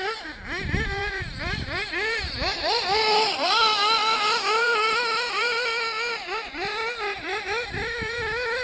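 Hobao Hyper 7 1/8-scale RC buggy's motor revving, its high pitch swinging up and down over and over as the buggy is throttled through tight, sliding circles on loose dirt.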